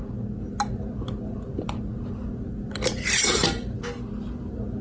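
Small handling clicks, then about three seconds in a loud half-second rasp with a sharp click at each end.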